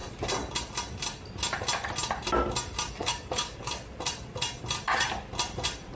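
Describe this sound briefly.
A utensil scraping and tapping chopped onions out of a plastic food chopper bowl into a glass bowl: a steady run of small clicks and clinks, with a few louder knocks.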